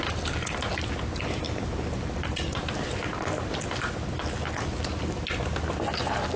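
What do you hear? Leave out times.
A person biting and chewing corn on the cob: many small, irregular crunches and clicks of kernels being bitten off and chewed, heard up close.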